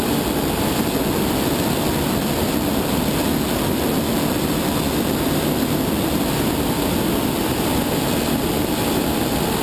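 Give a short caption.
The engine and propeller of a 60% scale RC Piper Cub running steadily in flight, heard close up from a camera mounted on the aircraft.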